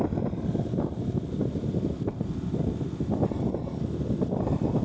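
Loud, gusty wind buffeting the microphone of a phone carried on a moving motorcycle, a continuous low rumble that rises and falls.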